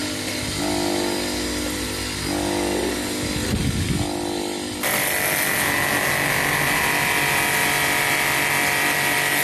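Mini pressure washer with a freshly rewound motor running on test: a steady motor hum, with a few short knocks about three and a half seconds in. About four and a half seconds in, the hiss of the high-pressure water jet from the spray gun comes in loudly over the motor.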